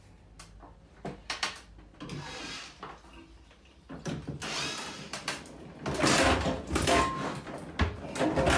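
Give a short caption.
Clicks, knocks and clattering from dismantling an old Suprima open-vent boiler and lifting it off the wall.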